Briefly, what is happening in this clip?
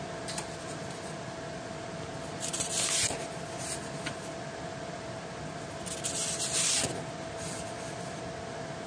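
Sheets of drawing paper being leafed through by hand.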